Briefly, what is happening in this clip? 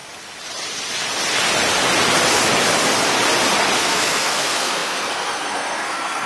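Sea waves breaking on a beach.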